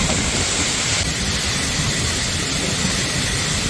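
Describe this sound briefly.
Torrential rain pouring down steadily, with a low, uneven rumble underneath.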